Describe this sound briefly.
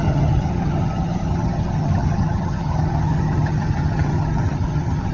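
Heavy truck's diesel engine running steadily.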